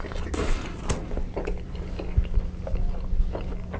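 Close-miked bite into a slice of pepperoni pizza, then chewing: irregular wet mouth clicks and crackles, busiest in the first second.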